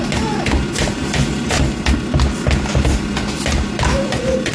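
Irregular kitchen knocking and tapping, two or three sharp knocks a second, over a low steady hum.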